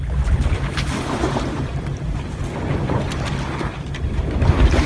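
Wind buffeting the microphone over the wash of water along the hull of a small sailboat under way, as a steady low rumble and hiss. It cuts off abruptly near the end.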